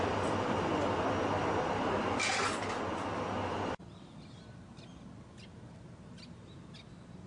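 Steady bus cabin noise, with a short loud hiss of air about two seconds in. About three and a half seconds in it cuts to quiet outdoor air with a few short bird chirps.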